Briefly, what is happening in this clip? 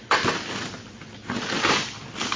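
Sacks of powdered mineral rustling and crinkling as it is scooped out with a small plastic bucket, in irregular bursts of grainy scraping.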